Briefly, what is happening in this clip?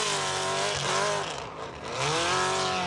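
Off-road race truck engines revving hard, the pitch climbing and dropping repeatedly as trucks power through a sandy turn one after another, with several abrupt breaks in the sound.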